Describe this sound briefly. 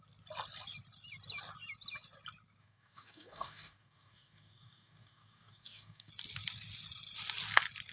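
Pond water splashing and sloshing in irregular surges as a person wades through it waist-deep, with a few drips.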